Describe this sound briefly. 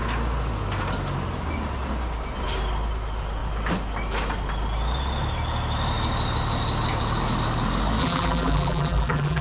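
Caterpillar diesel engine of a Peterbilt 362 cabover truck running at low speed as it creeps forward, its note shifting a few times.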